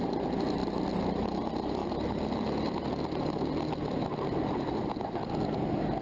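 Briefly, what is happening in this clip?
Go-kart running hard, heard from on the kart.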